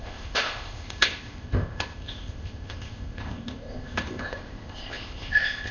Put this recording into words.
a tourist restaurant outdoor and indoar at the biggest european earh damm, soundmap nrw - social ambiences and topographic field recordings